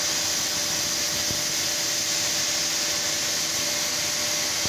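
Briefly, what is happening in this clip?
CNC laser cutting machine cutting 3 mm stainless steel sheet: a steady hiss from the cutting head over a faint, even machine hum.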